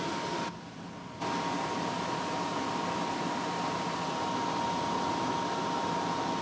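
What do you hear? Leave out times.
COLZER commercial dehumidifier running: a steady rush of air from its blower with a steady mid-pitched whine.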